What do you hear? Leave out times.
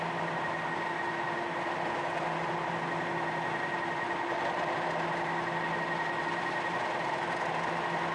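Diesel locomotive engines of a Class 37 and a Class 56 running at idle.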